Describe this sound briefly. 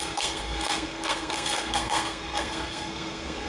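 A craft knife scoring dense foam around a tape measure, with gloved hands handling it.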